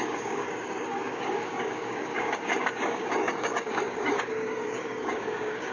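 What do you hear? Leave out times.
Truck-mounted borewell drilling rig running steadily while drilling, its drill pipe boring into the ground, with a constant mechanical clatter and scattered knocks.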